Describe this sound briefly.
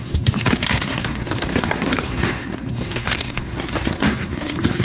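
Dyed gym chalk blocks being crushed and crumbled between the fingers: a dense, irregular run of dry crunches and crackles as the chalk breaks into crumbs and powder.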